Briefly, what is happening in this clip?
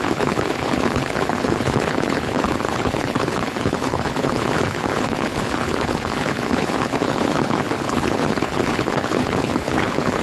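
Steady rain falling, a dense, even hiss of countless small drop hits that keeps on without letting up.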